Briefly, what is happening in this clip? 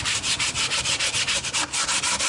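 Sandpaper rubbed by hand back and forth along a bare wooden Mosin Nagant rifle stock, stripped of its old varnish, in quick continuous strokes.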